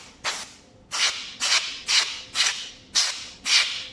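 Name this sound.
compressed air can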